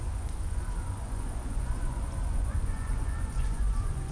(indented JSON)
{
  "title": "Bredereiche, Fürstenberg/Havel, Deutschland - midnight, at the river Havel",
  "date": "2016-07-02",
  "description": "sounds of jumping fish, a distant party, people talking, church bells\n(Sony PCM D50, Primo EM172)",
  "latitude": "53.14",
  "longitude": "13.24",
  "altitude": "53",
  "timezone": "Europe/Berlin"
}